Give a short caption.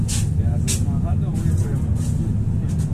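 Pesa Foxtrot tram running at speed, heard from inside the passenger cabin: a steady low rumble of the running gear on the rails.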